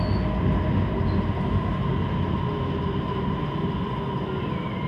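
Siemens Inspiro metro train running slowly along a station platform, heard from inside the car: steady rumble of the running gear with a constant high whine, getting gradually quieter as the train slows on arrival.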